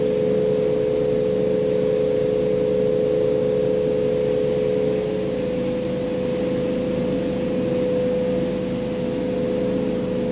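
A motor running steadily with a constant hum, at one unchanging pitch.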